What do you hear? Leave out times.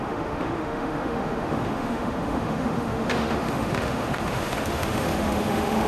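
A car running as it approaches and pulls in, growing gradually louder.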